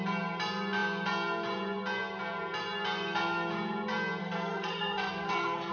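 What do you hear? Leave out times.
Peal of three swinging church bells in F3 flat, rung in the Friulian 'a slancio' style: two cast by G.B. De Poli in 1930 and 1951 and one by Alfonso Clocchiatti in 1963. They strike one after another in a continuous, overlapping stream over a steady low hum.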